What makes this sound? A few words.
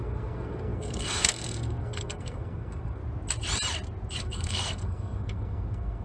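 impact driver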